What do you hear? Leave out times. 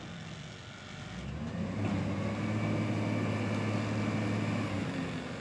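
Truck diesel engines revving hard under load as one dump truck tries to tow another out of deep mud, the engine note wavering as the driver works the throttle.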